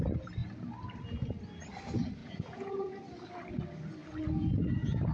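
Outdoor ambience: wind buffeting the phone's microphone, with faint, scattered distant voices.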